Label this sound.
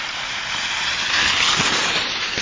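skis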